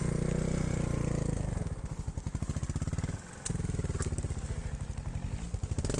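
Montesa trials motorcycle engine revving, then falling back to a low idle about a second in, with its separate firing pulses audible. Around three seconds in it briefly drops away, then picks up again, and a couple of sharp knocks or clatters come near the end.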